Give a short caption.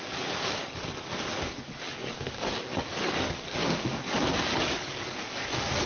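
Plastic-bagged expanding-foam packaging rustling and crinkling in irregular bursts as it is pulled out of a cardboard box.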